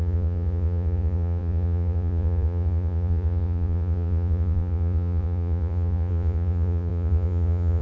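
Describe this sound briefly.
Semi-truck cruising steadily: a low, even engine drone and road rumble heard from inside the cab.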